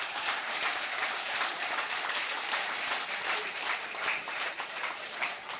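Crowd applauding: many hands clapping densely and steadily.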